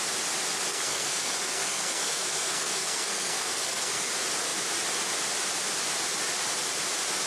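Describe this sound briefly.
Waterfall pouring into its plunge pool: a loud, steady rush of falling water.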